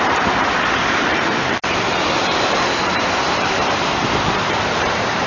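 Steady roadside traffic noise from passing vehicles, with a brief break about one and a half seconds in.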